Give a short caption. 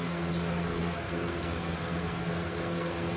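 Electric box fan running with a steady hum, with a few faint high ticks over it.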